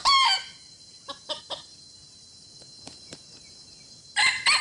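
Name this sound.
rooster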